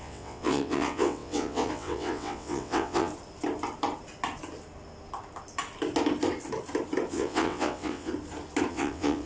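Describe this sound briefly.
A wooden stick stirring custard mixed with strawberry jelly in a stainless steel bowl.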